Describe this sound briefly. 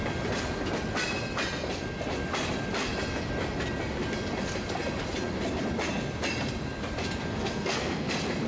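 Cars of a long mixed freight train rolling past close by: a steady rumble of steel wheels on rail with clickety-clack as the wheels cross rail joints.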